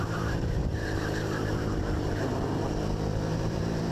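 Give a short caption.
RX-250 racing kart engine at full throttle.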